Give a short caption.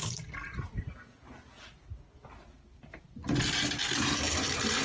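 A sink faucet runs in two short spurts of water.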